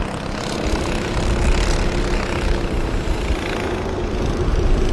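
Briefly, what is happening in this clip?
Several Honda Cadet racing karts running on track, their small single-cylinder four-stroke engines buzzing together, with the pitch shifting as the karts lift off and accelerate through the corners.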